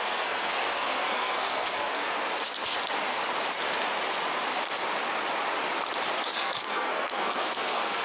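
Steady rushing of river water, with scattered light clicks and crunches of loose shale underfoot.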